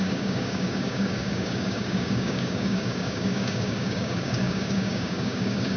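Steady kitchen background noise: a low hum under a constant hiss.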